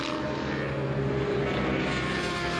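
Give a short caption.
Several motorcycles passing at speed on a race circuit, their engine notes overlapping and rising and falling in pitch as they go by.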